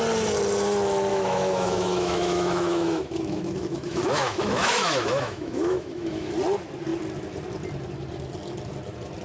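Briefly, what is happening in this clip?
McLaren Honda Formula One car's engine running loud at low speed, its pitch wavering up and down with throttle blips.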